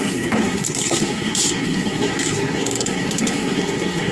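A boat's engine running steadily, with one sharp knock about half a second in.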